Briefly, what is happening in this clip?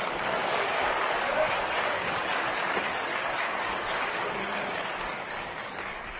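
Congregation applauding.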